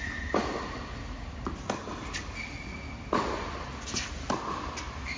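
A tennis rally on an indoor hard court: the ball is struck by strung rackets, one of them a Babolat Pure Drive Tour, about four times, roughly every second and a half, each hit ringing in the hall. Between the hits, sneakers squeak briefly on the court surface.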